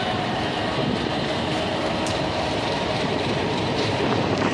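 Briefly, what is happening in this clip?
Passenger train coach running on the rails, heard from its open doorway: a steady rumble of wheels on track, with a few sharp clicks as the wheels cross rail joints and points.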